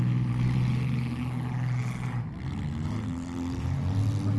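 Demolition derby car engines running loudly in the arena, one revving up in pitch near the end.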